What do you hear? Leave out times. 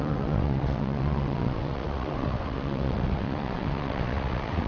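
Wind blowing across the microphone, mixed with the rush of ocean surf and passing road traffic.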